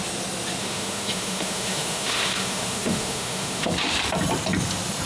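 Steady hiss with scattered light metal clicks, then a denser run of clinks and knocks from about four seconds in, as the transmission mount and its bolts are handled and fitted by hand.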